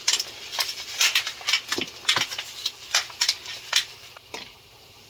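Thin plastic seedling tray crackling and clicking as gloved hands squeeze and flex a cell to pop a lettuce seedling out. The clicks come irregularly, a dozen or more, and stop about a second before the end.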